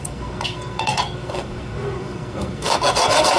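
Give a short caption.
A hacksaw cuts through a small white plastic bracket held against a wooden block.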